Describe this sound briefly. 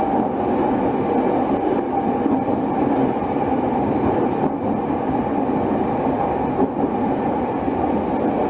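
Running noise inside a Saikyo Line electric commuter train on elevated track: a steady rumble of wheels on rail.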